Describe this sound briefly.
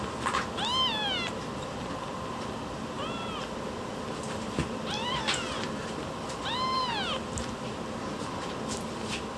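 Very young kittens mewing over and over.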